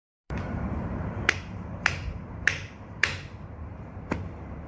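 A hand knocking on ceramic tile: six sharp taps, about one every 0.6 s, the fourth and fifth weaker, over a steady low background noise. The taps start after half a second of dead silence.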